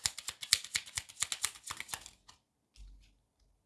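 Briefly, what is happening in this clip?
Tarot cards being shuffled by hand.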